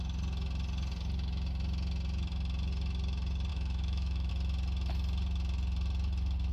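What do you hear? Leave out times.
Side-by-side UTV engine idling steadily.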